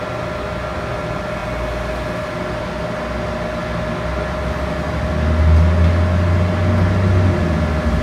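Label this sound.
air conditioner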